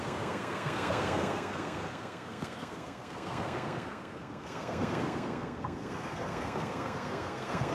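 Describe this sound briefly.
Small sea waves washing up on a sandy beach.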